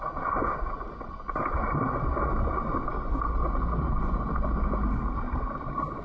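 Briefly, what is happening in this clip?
Boat motor running steadily while trolling.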